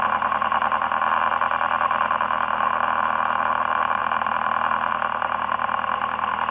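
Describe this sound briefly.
Boat engine running steadily while trolling, under a constant noise of water and wind.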